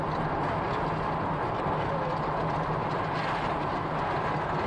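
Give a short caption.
Steady road and engine noise inside a moving car's cabin at highway speed, under a constant low hum.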